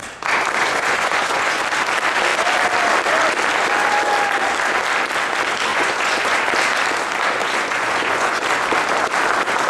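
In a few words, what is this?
applause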